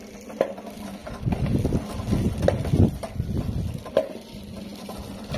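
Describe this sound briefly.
Hand mixing a flour-and-water batter in a metal bowl.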